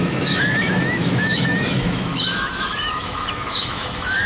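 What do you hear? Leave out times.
Small birds chirping and singing all through, many short repeated calls. Under them.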